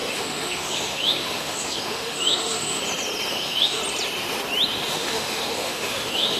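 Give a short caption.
Forest birds chirping and calling: many short, high whistled notes and sweeps mixed with buzzy trills.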